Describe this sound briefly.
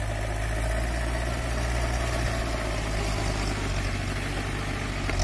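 Mahindra 275 DI tractor's three-cylinder diesel engine running under load as its steel cage wheels churn through wet clay.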